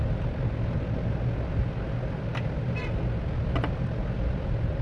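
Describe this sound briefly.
A few sharp plastic clicks and taps, spread out, as the parts of a plastic toy house kit are handled and fitted together. A steady low rumble runs underneath.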